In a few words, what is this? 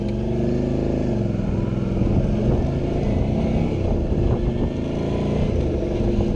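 motorcycle engine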